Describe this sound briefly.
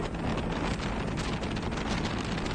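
Wind buffeting the microphone on a moving vehicle, over a steady low road rumble.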